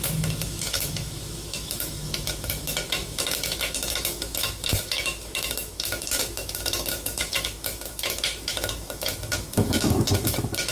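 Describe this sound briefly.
Fennel seeds sizzling and crackling in hot ghee and oil in an aluminium pressure cooker as they are tempered, a dense run of irregular small pops.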